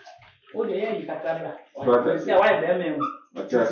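Speech only: a person talking in three short stretches with brief pauses between.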